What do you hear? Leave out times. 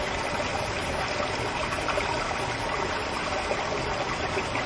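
A shallow forest stream flowing and trickling over roots and stones: a faint, steady rush of water.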